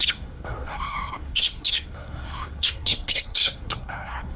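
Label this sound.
monkey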